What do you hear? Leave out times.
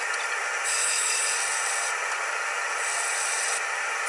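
Bench combination belt and disc sander running with a steady motor whine, while a steel hammer drift is pressed against the abrasive in short passes.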